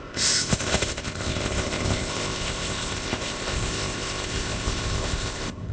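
Abrasive blasting cabinet: a compressed-air blast nozzle firing grit at a rusty steel axe head, a loud steady hiss that starts sharply about half a second in and cuts off sharply near the end.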